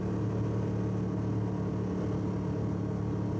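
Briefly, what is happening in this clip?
Subaru EA81 flat-four with twin carburettors running at a steady pitch under load as the car climbs a long hill at highway speed, heard from inside the cabin.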